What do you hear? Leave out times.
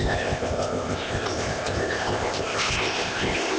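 Narrow-gauge steam train running along the track, a steady rumble of the carriages with scattered clicks of the wheels over the rails.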